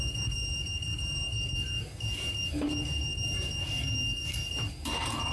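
Steady high-pitched beep tone from a satellite dish alignment signal meter, briefly breaking off about two seconds in. The meter beeps while the dish is receiving the satellite signal.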